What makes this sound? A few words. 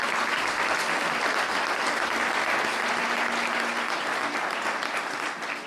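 applause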